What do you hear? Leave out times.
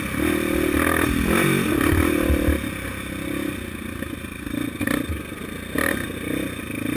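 Honda 400EX quad's single-cylinder four-stroke engine, bored to 440 with hot cams and a Pro Circuit T-4 muffler, revving up hard and backing off again and again under riding load. Short knocks and rattles come through over the bumps.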